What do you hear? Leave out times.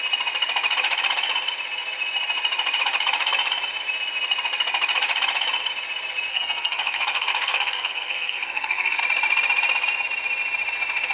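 Class 20 diesel's English Electric eight-cylinder engine, recorded for a model-railway sound decoder and played through the model's small speakers with almost no bass, running through its cold-start warm-up. A high whine sits over the engine beat.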